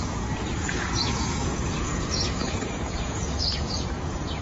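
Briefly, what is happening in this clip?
Small birds chirping.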